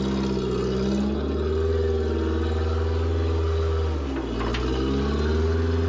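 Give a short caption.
Rock buggy's engine working under load as it crawls up a steep rock face, its pitch rising and falling with throttle and dipping briefly several times.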